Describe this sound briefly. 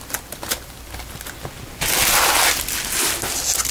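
Foil wrappers of 2023 Topps baseball card packs crinkling and tearing as the packs are opened, with cards being handled.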